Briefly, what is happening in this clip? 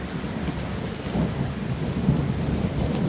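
Thunderstorm: rain falls steadily throughout, with thunder rumbling low.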